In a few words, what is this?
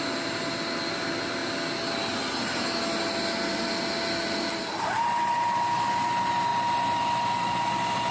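power sander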